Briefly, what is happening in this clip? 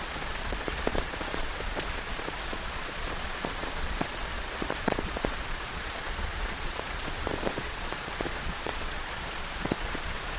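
Rain falling on dense tropical rainforest foliage and a wet trail: a steady hiss with many separate drops striking close by at irregular intervals.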